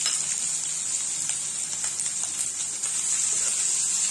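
Chopped onions sizzling steadily in hot oil in a kadai, a high, even hiss with a few light clicks scattered through it.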